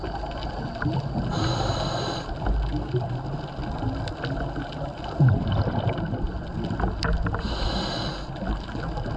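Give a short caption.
Scuba diver breathing through a regulator, heard underwater.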